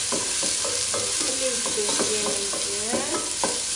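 Chicken pieces sizzling as they fry in oil in a nonstick pot, stirred with a wooden spoon that knocks and scrapes against the pot about twice a second, with a few squeaky scrapes midway.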